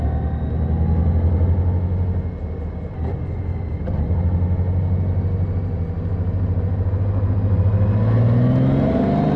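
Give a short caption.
Honda GL1800 Gold Wing's flat-six engine pulling away from walking pace and accelerating through the gears, its note rising in pitch several times.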